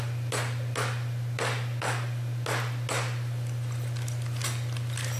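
Rubber mallet tapping the tenons of a cedar log porch swing's back into the mortises of its arm section. A series of sharp taps, about two a second, comes first, then a few lighter ones in the second half, over a steady low hum.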